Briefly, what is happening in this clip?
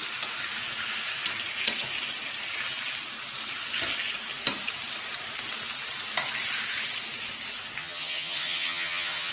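Chicken fillets sizzling in hot oil in a grill pan.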